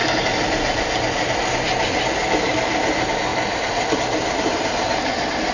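HO-scale model diesel switcher locomotives running along the layout track, a steady mechanical running sound.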